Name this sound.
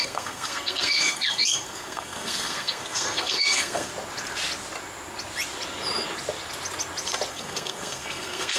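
finch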